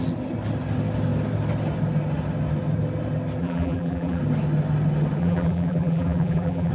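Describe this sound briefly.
Inside an electric bus on the move.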